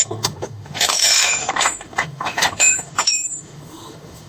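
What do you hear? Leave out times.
Metal tools clinking on an automotive air-conditioning compressor as it is unbolted: scattered sharp clicks.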